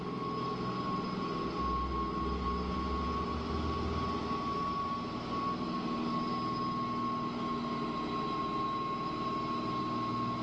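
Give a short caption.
Mitsubishi Fuso dump truck's diesel engine pulling up a muddy slope, with a steady high whine over the engine note. It grows steadily louder as the truck comes closer.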